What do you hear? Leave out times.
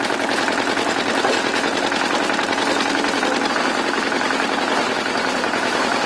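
Engine of a concrete mixer running steadily with a rapid, even beat that does not change in speed or loudness.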